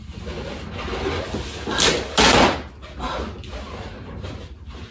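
Handling noises as a balloon is pressed and stuck up onto a wall backdrop, with a short sharp burst about halfway through and right after it a louder double burst, the loudest moment.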